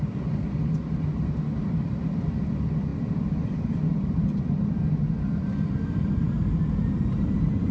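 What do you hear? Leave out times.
Airbus A320's jet engines heard from inside the cabin while taxiing: a steady low rumble with faint whine tones.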